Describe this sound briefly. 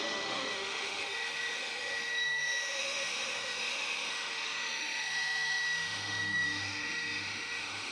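Full-metal Kirby G4 upright vacuum cleaner with a 10-blade aluminum fan running steadily while vacuuming shampooed carpet: a constant high whine from the motor and fan over the rush of air.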